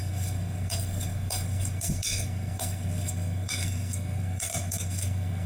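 A spoon clinking and scraping against a bowl as a thick dressing is scooped out, in about a dozen short, irregular taps, over a steady low hum.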